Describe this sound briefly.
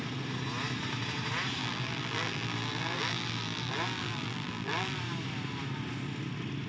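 Racing motorcycles running at the drag-strip start line and being revved.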